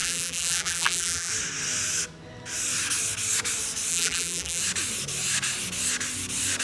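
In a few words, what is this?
sandpaper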